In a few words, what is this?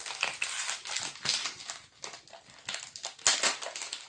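snack wrapper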